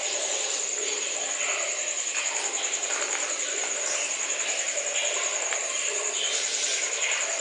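Insects chirring steadily: a continuous high-pitched trill that pulses rapidly and evenly.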